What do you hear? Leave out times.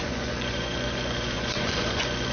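Irregular light clicks and taps of plastic parts being handled as a replacement laptop LCD panel and its cable connector are fitted, over a faint steady hum.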